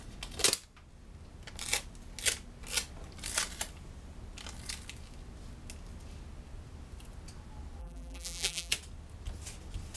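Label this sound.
tape handling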